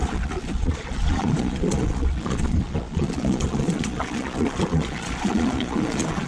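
Sea water washing against the shore, with wind buffeting the microphone and a few light clicks.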